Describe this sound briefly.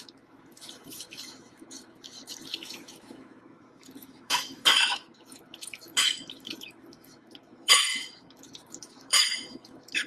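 Small wet clicks and taps of gloved hands working soft coxinha dough and metal spoons in a ceramic bowl of filling.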